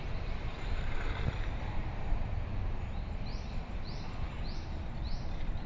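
Outdoor wind rumble buffeting the microphone, with a bird giving four short rising chirps about halfway through.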